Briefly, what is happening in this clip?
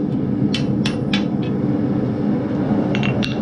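Hammer blows on a red-hot steel bar at an anvil as it is bent over the hardy hole and the anvil's edge. The blows come in irregular runs with short pauses, over a steady low roar.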